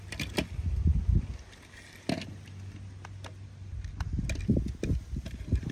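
Plastic toy monster trucks handled and knocked about: scattered clicks, rattles and dull thumps in two busy spells, over a low steady hum that stops about one and a half seconds in.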